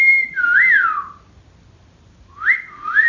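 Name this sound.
whistle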